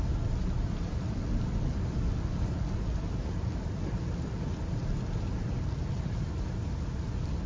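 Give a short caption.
Thunderstorm: steady rain with a continuous deep rumble underneath, even throughout with no sharp thunderclaps.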